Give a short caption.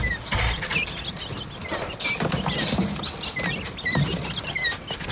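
Eight-day-old quail chicks peeping, short high chirps repeated many times over, with a few sharp knocks among them.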